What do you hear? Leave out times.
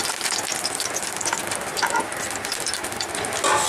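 Chicken pieces sizzling in hot oil in a cast-iron frying pan, with a few sharp knocks of the utensil on the pan as the pieces are lifted out.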